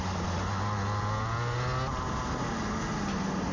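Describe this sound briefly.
Rotax Max 125cc two-stroke kart engine heard onboard, its pitch rising and falling over and over as the kart slows for corners and accelerates out again.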